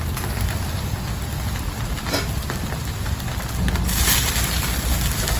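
Meat sizzling over hot charcoal on a disposable foil barbecue tray, a steady crackling hiss that grows louder about four seconds in, with a single light click about two seconds in.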